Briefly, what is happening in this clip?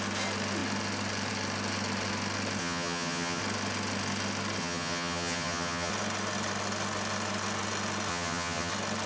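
Steady, loud machine-like noise: a constant deep hum over an even hiss.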